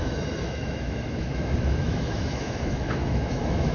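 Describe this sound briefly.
Double-stack container freight train rolling past: a steady rumble of wagon wheels on the rails, with a high wheel squeal held as steady tones over it.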